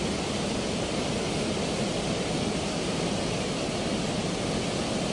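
River water rushing through the open sluice gates of a barrage weir and churning turbulently below them: a steady, even rush of water noise.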